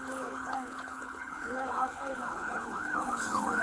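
Emergency vehicle siren rising and falling, faint at first and growing louder toward the end as it approaches.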